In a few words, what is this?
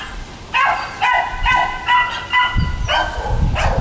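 animal calls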